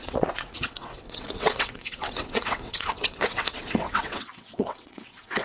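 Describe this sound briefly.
Close-miked eating sounds: slurping and chewing a mouthful of spicy cheese-and-corn fire noodles, a dense run of wet smacks and clicks.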